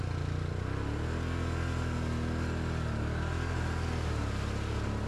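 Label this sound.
ATV engine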